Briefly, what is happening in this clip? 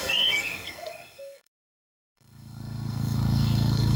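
Woodland birds singing.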